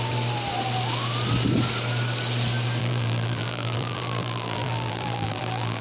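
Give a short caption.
Distant emergency-vehicle siren in a slow wail.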